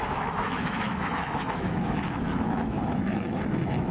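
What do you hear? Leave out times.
Steady jet engine roar from a Panavia Tornado in flight, its twin RB199 turbofans.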